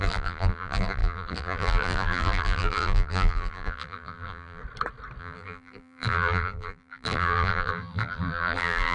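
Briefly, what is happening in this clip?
Electric motor and gears of a WLtoys RC buggy whining, the pitch rising and falling with the throttle, over the rumble and knocks of its tyres and suspension on wet gravelly sand, heard from a camera mounted on the car.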